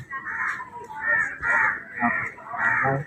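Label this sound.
crow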